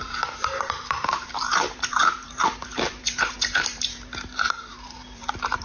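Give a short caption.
Hard ice chunks being bitten and crunched between the teeth: a dense, irregular run of sharp cracks and crunches, many close together.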